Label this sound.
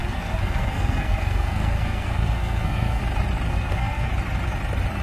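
tractor engine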